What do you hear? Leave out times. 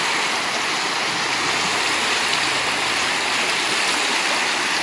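Fast, shallow river rushing over a stony bed through small rapids: a steady, unbroken rush of water.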